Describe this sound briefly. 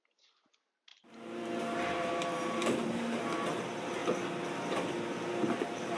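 A few faint rattles of copper granules.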